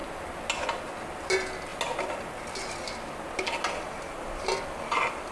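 Steel spoon clicking and scraping against a non-stick appe pan as cooked appe are scooped out of its cups: a handful of light, separate clicks spread over a few seconds.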